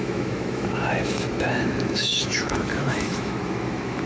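A person whispering very slowly into the microphone, each syllable drawn out, with a long hissed 's' sound and a single sharp click a little after two seconds in, over a faint steady low hum.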